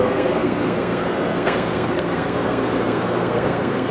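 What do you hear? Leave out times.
Steady rushing machine noise at an even level, with a thin, high-pitched steady whine over it.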